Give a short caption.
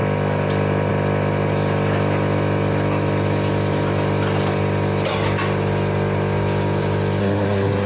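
Krups pod drinks machine brewing, its pump humming steadily.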